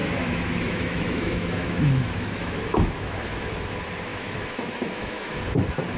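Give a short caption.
Steady hum of a car engine idling, with scattered sharp clicks and taps from hands handling the car body.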